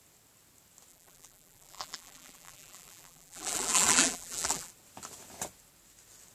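Rustling and handling noises as things are rummaged through, with a few small clicks and one louder rustle lasting under a second about midway.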